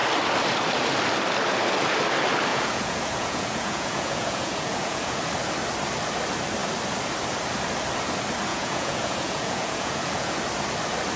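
Mountain stream water running over rocks, a steady rushing noise. About two and a half seconds in it changes suddenly, becoming quieter and hissier.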